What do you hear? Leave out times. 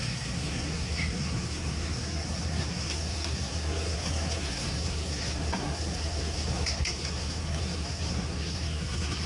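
Steady sizzling of food cooking over a low steady hum, with a few light clinks of dishes and utensils scattered through.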